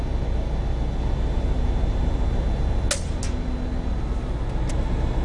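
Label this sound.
rifle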